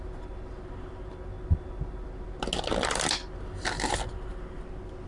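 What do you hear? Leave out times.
A deck of oracle cards being shuffled by hand.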